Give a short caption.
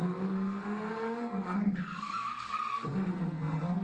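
Stage performance soundtrack.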